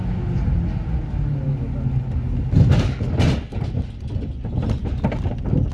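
A vehicle crossing a suspension bridge, heard from inside the cabin: a steady low rumble of tyres on the steel deck, a couple of heavy thumps about three seconds in, then a fast rattling clatter of loose wooden deck planks under the wheels.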